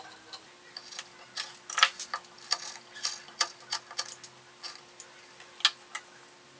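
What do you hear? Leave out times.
Hand carving chisels and gouges cutting into basswood.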